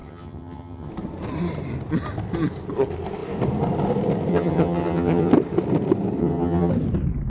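Skateboard wheels rolling on concrete pavement, with a steady rumble and sharp clicks over the joints, growing louder over several seconds. Near the end the sound turns dull and muffled.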